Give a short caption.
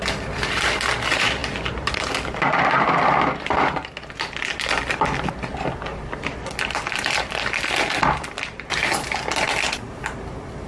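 Thin plastic food packets crinkling and rustling as they are handled, torn and emptied into a paper cup, with small knocks and clicks as the contents drop in. Two spells of handling.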